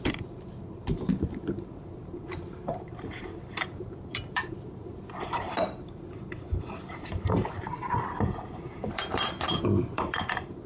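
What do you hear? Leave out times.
Metal kitchen tools clinking and knocking on a wooden cutting board as a chef's knife and a metal garlic press are picked up, set down and pushed through diced onion. Scattered sharp clicks.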